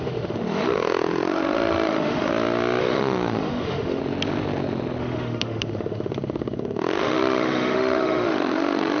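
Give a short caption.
Kawasaki KLX dirt bike's single-cylinder four-stroke stroker engine revving up and down under hard riding, its pitch climbing and falling again and again with the throttle and shifts.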